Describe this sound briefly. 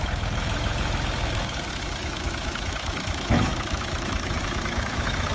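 Small tractor's diesel engine running.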